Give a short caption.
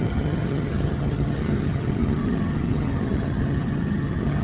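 Honda GX35 35cc single-cylinder four-stroke engine on a small outboard drive running steadily under way, pushing the boat along.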